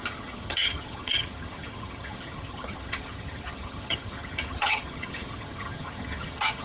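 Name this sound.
dishes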